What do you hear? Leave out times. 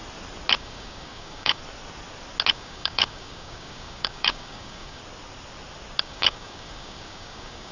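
Computer mouse clicking.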